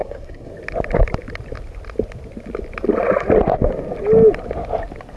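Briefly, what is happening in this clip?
Muffled underwater sound from a submerged camera.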